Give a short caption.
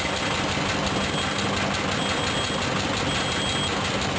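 Diesel engine of a Sany SR150C hydraulic rotary piling rig running steadily at idle, an even fast chugging with a steady low hum.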